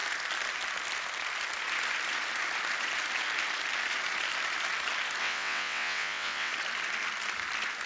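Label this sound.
applause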